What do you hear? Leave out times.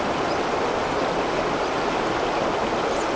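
Mountain stream rushing, a steady, even water noise with no letup.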